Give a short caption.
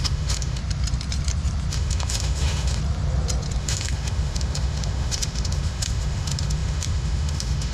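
Small metallic clicks and taps as a metal dehooker is worked at a hook in a fish's mouth on a wooden pier deck, over a steady low rumble.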